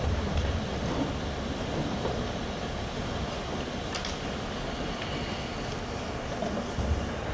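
Room tone of a quiet performance hall: a low steady rumble with a few soft thumps and a single faint click about four seconds in.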